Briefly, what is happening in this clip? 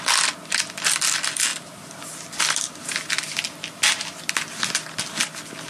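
Plastic buttons rattling and clicking against each other and the glass inside a small glass jar as it is turned and tilted in the hands, a close, dense run of irregular sharp clicks.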